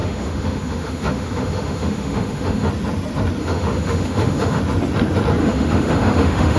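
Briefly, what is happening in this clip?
Small Exmoor-built steam locomotive running along a light railway track: a steady low rumble from the engine and wheels.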